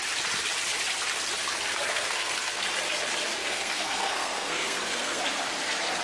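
Fountain water splashing steadily, an even hiss with no breaks.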